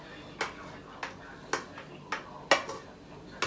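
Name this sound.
spatula and pan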